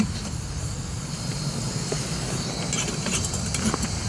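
Portable gas camping stove being lit: a sharp click and a second one just after, then the burner running with a steady rushing hiss. A few light clicks near the end as the kettle goes on.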